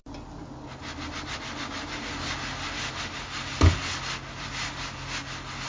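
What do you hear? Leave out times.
Nonstick frying pan holding a crepe, shaken back and forth on a glass-top hob: a rapid rhythmic scraping of the pan base on the glass.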